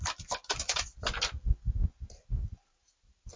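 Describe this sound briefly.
A deck of tarot cards being shuffled by hand.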